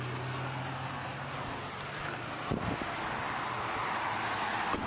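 Steady low hum and rushing noise inside a car, with the rush swelling in the second half and a single knock about three seconds in.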